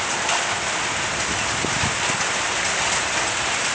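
A steady, even hiss, with a few faint ticks.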